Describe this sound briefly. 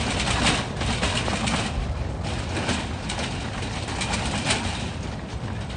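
Wire-sided wheeled feeding cart being pulled over a dirt and gravel road, its wheels crunching and the cart rattling unevenly, with footsteps.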